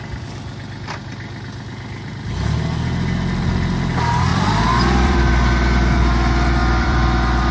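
Kubota GB200 compact tractor's diesel engine running while pulling a reversible plow. It grows louder about a quarter of the way in, revs up around halfway, then runs steadily under load.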